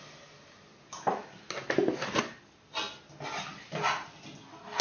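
Metal spoon stirring milk and vermicelli in a steel saucepan, scraping and knocking against the pan in short strokes about once a second. At the start, a hiss from the milk on the hot pan dies away.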